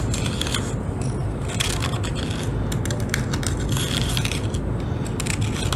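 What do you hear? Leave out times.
Small plastic spoon stirring and scraping in a compartment of a plastic candy-kit tray, dissolving powder in water: a faint run of quick irregular ticks and scratches.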